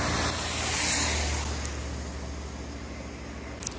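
Road traffic: a vehicle passing close by, its low engine and tyre rumble swelling about a second in and then slowly fading, with a short click near the end.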